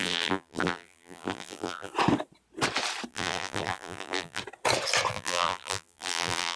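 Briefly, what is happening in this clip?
Cardboard shipping box being handled and opened, with clear plastic packing crinkling and rustling as hands dig through it: irregular bursts of crackling and scraping that start and stop.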